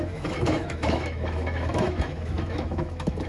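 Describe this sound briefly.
Case 851EX backhoe loader's diesel engine running steadily as its backhoe bucket digs through broken asphalt and stony soil.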